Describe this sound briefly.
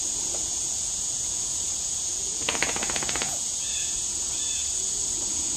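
Steady high-pitched insect chorus, with short bird chirps now and then.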